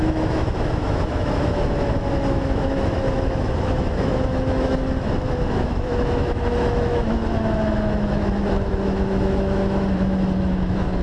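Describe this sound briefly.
Sportbike engine running at road speed under heavy wind rush on the camera microphone.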